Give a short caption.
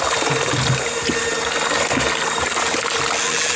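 Sea water rushing and lapping along a moving kayak's hull, with a steady high whine throughout.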